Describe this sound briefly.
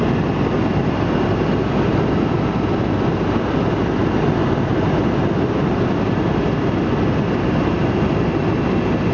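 Tour helicopter's engine and rotor heard from inside the cabin in flight: a loud, steady drone with faint high whining tones over it.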